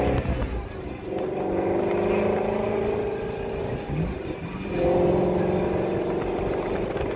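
Car engine exhaust note heard from inside a moving car, swelling and easing off three times with the pitch drifting as the cars pull along. The loudest swell comes about five seconds in.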